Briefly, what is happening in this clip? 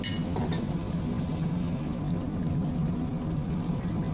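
Pork adobo simmering in a stainless steel pot over a steady low hum, with a spoon stirring it and clinking sharply against the pot several times.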